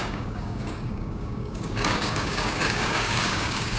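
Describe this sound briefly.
Household handling noises as a person moves about a room: scattered knocks and bumps.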